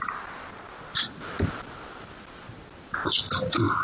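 A few faint, scattered clicks, a couple near the start, two around the middle and a small cluster near the end, with near silence between them.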